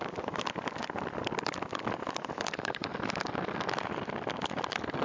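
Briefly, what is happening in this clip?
Hurricane wind and heavy rain, blowing hard and gusting continuously, with the wind buffeting the microphone.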